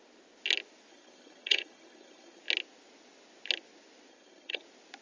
Sound effects > Other mechanisms, engines, machines
Its an old Jura wall clock from the 1970s. Made in Switzerland. Heirloom from grandfather.
anxiety, Clock, tac, tic, Ticking, time, wall-clock